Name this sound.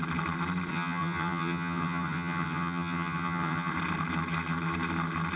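drone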